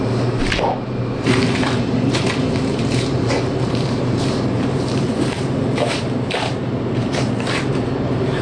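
A boning knife cutting through the fat and membrane of a beef side, a run of short, irregular cutting and tearing strokes, with a steady low hum underneath.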